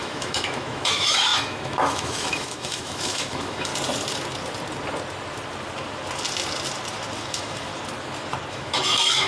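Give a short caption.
Metal spatula scraping and pressing a kulcha on a hot iron tawa, over a steady sizzle.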